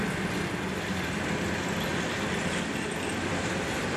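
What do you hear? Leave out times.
ED9MK electric multiple unit pulling out of a station and accelerating away: a steady rumble and clatter of wheels on the rails, with a faint whine from the traction motors rising in pitch as it gathers speed.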